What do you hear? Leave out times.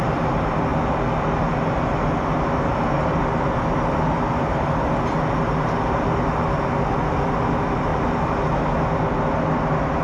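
Steady drone inside the cabin of an Airbus A320-family jetliner: engine hum under a constant rush of noise, holding an even level throughout.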